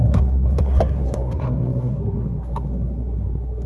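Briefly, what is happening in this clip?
Plastic blower motor housing knocking, clicking and scraping against the dash as it is worked up into a tight fit.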